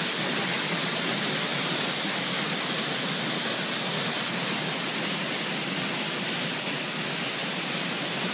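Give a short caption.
Waterfall plunging into a rock pool: a steady rush of falling water.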